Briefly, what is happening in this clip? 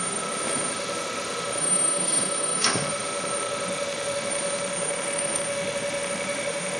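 Industrial robot arm's servo motors running with a steady electric whine of several fixed tones as the arm moves in to grip a plastic box.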